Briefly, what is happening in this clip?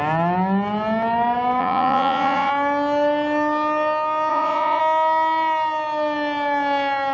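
Warning siren winding up.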